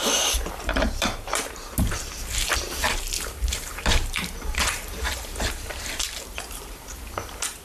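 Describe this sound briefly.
Close-miked eating sounds: wet chewing and lip smacking of mouthfuls of rice and curry, mixed with fingers squishing rice and gravy together on the plate. The sounds come as many irregular clicks and squelches throughout.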